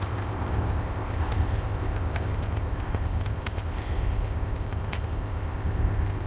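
Night ambience: a steady chorus of crickets chirping, with scattered crackles and pops of a campfire, over a low steady hum.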